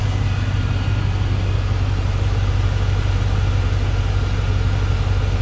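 2000 Chevrolet Tahoe's 5.3-litre LS V8 idling steadily on new spark plugs and plug wires, sounding good, with no misfire.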